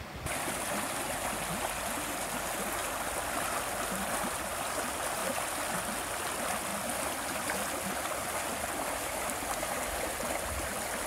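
Shallow creek running over stones, a steady rush and babble of water that starts abruptly about half a second in and cuts off near the end. A few low thumps at the very start.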